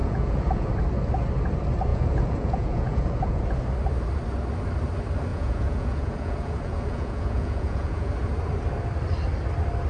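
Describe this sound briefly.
Scania K410IB coach running at speed: the steady drone of its engine blends with tyre and road noise, heard from inside the passenger cabin.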